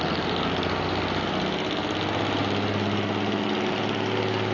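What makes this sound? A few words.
fire truck engine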